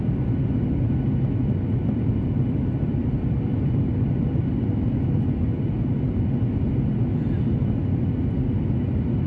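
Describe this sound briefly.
Steady, loud low rumble of a jet airliner's engines heard inside the cabin as the aircraft taxis, with a few faint steady whining tones above it.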